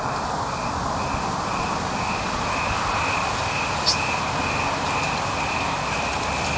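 A cricket chirping steadily at about two chirps a second, over a constant low background rumble and hiss.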